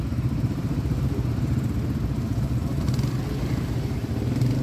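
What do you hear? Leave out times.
ATV engine running steadily while under way.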